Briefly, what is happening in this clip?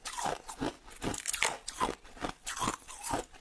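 Frozen shaved ice packed in a plastic bottle being bitten and chewed close to a clip-on microphone.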